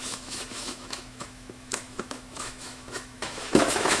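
Kershaw pocket knife slicing packing tape on a cardboard box: faint, scattered small scrapes and clicks, with a louder scrape near the end.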